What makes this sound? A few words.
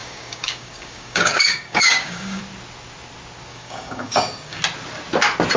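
drill press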